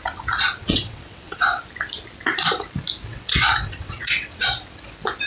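A cat eating pieces of cooked mackerel in gravy: quick, irregular wet chewing and smacking clicks, a few a second.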